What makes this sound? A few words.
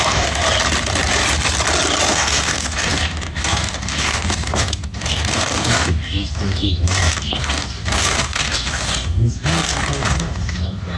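paper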